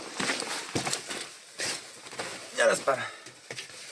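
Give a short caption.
Small handling sounds: a metal camping cup clinks as it is set down and a plastic bag rustles.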